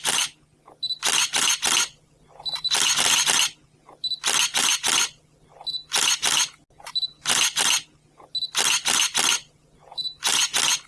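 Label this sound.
camera shutter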